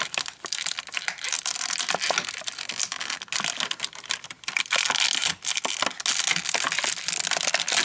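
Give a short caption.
Clear plastic blister packaging crinkling, clicking and snapping as it is flexed and pried apart by hand, a dense run of small crackles.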